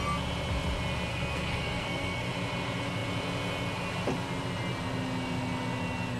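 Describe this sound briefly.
Roll-off truck hoisting a loaded steel dumpster onto its bed: diesel engine running under load with steady whining tones from the hoist.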